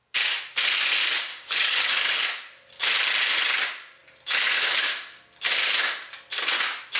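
A power tool run in about eight short bursts, each starting sharply and dying away within a second.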